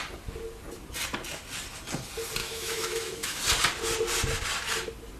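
Large dressmaker's shears cutting through fabric on a table, a series of faint rasping strokes as the blades close through the cloth.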